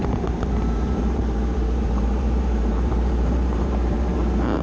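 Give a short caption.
Mini excavator's diesel engine running steadily, loud and close as heard from inside the cab.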